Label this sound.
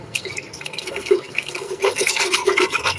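water sloshing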